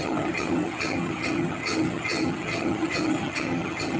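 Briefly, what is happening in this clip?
Young green parakeet eating soft food from fingers.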